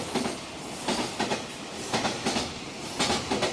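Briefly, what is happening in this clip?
Freight train running through a station at speed.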